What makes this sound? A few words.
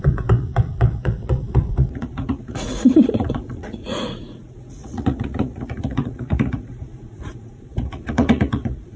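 animal footsteps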